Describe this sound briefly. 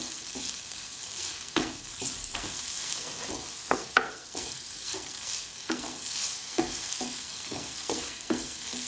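Shallots and red chillies sizzling as they fry in hot oil in a pan, with a utensil stirring and scraping them around in frequent short strokes.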